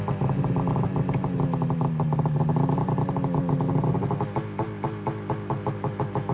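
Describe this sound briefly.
Ski-Doo MXZ 800 snowmobile's two-stroke twin engine running just after starting.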